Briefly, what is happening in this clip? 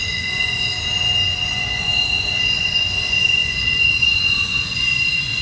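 Wheels of a double-stack container train squealing as the cars round a curve: several steady high-pitched squeals that swell and fade, over the low rumble of the rolling cars.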